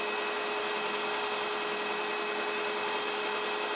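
Combination mill-drill running, its milling cutter cutting a slot into a mild-steel lathe spindle: a steady machine whine with a constant high-pitched tone.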